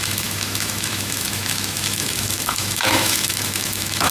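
Fried rice sizzling in a metal wok, with a steady hiss and small scattered crackles. A sharp knock comes about three seconds in and a lighter one just before the end.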